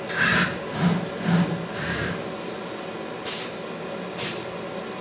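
Two short, sharp hisses of compressed air about a second apart, the loudest events, from the pneumatics of an industrial robot cell. A few softer, duller noises come in the first couple of seconds.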